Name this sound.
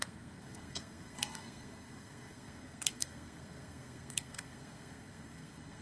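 scissors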